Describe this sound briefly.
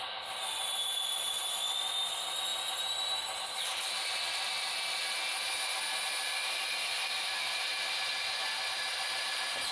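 Beier USM-RC-2 sound module in an RC Bruder Liebherr wheel loader playing an engine sound through the model's small speaker.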